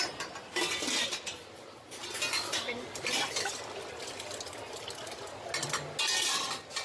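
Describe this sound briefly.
A metal ladle clinking and scraping against stainless-steel pots and plastic tubs as desserts are scooped and stirred.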